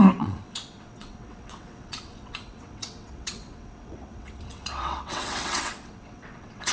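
Close-up eating sounds: wet clicks of chewing and lip smacks throughout. A short loud sound about half a second in. Wide noodles slurped in with a hiss of air for about a second, a little past the middle.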